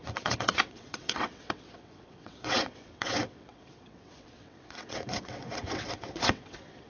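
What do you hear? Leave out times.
Hand file rasping across the aluminium edge of an iPad Air's housing in quick short strokes, smoothing a bent corner that is not yet flush. The strokes come in bursts.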